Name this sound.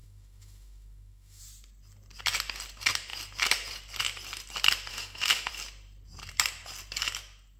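pepper mill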